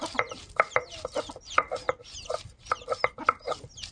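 Hens clucking over and over, several short clucks a second, with thin high chirps above them.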